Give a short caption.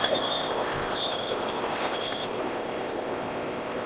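Mountain stream water rushing steadily.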